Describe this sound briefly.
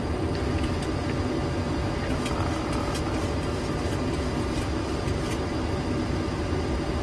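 Steady flight-deck noise of a Boeing 737-800 in descent: the hiss of airflow over the cockpit and the engine hum.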